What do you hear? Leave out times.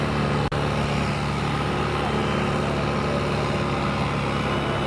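Valmet farm tractor's diesel engine running steadily at low speed, with no revving.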